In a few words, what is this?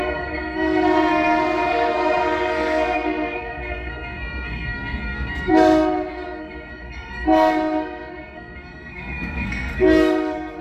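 train horn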